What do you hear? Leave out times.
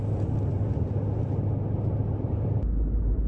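Steady cabin noise of an Airbus A320neo airliner in flight: the hum of the engines and airflow.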